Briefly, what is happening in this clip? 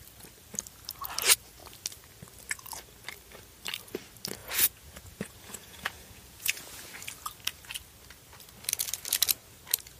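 Close-miked chewing and mouth sounds of a person eating: irregular wet clicks, smacks and crunches with short quiet gaps between.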